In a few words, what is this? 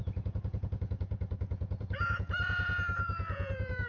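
rooster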